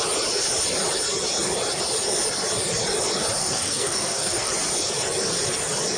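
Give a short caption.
RC model jet's small turbine engine running in flight, heard from a camera on board: a loud rush of air and exhaust with a thin high whine.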